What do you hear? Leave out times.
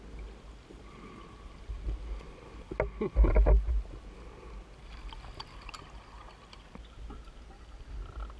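Underwater recording of a diver's exhaled bubbles.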